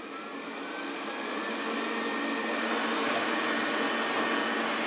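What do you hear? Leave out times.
Xiaomi Mi Robot Vacuum's suction fan spinning up in turbo mode.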